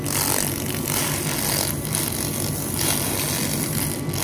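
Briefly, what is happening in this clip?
Handheld pulsed laser cleaner stripping a metal surface: a steady, dense hiss over the machine's low hum.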